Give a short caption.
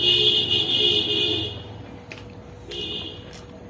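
A loud horn-like tone.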